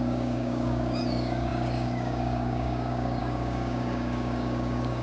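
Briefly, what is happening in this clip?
Steady, unchanging engine drone of a submarine-style ride boat moving through the water, with a few faint chirps high above it.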